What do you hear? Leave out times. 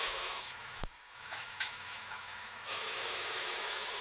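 A cornered snake hissing in long, repeated breaths.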